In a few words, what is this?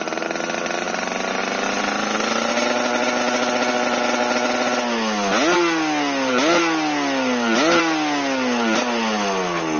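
motorcycle engine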